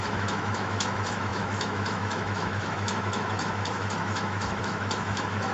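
Rapid, fairly even ticking, about four or five ticks a second, over a steady low hum.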